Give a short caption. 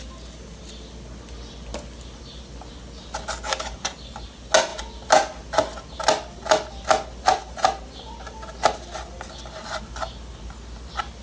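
Kitchen knife slicing red bell pepper on a plastic cutting board.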